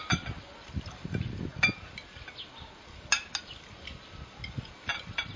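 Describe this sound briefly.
Sour cherries in their juice tipped from a glass jar into a glass bowl: irregular sharp, ringing clinks of glass on glass, with soft wet sounds of fruit and juice landing.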